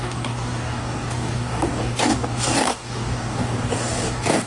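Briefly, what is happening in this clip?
Milwaukee M12 cordless driver run in short bursts, driving in the timing belt cover bolts, with light metal clicks as the bolts and socket are set.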